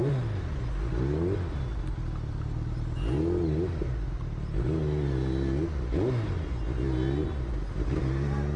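Suzuki Hayabusa's inline-four engine through a loud exhaust, running at low road speed while the rider blips the throttle again and again, the revs rising and dropping back about once a second.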